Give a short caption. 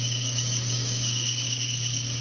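Bandsaw running with its blade cutting a straight relief cut into a small wooden block: a steady hum and hiss.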